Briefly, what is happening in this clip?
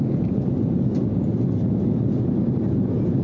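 Steady cabin noise of an Embraer 195 in flight, heard inside the cabin: a constant low rumble of the jet engines and airflow over the fuselage, without change in level.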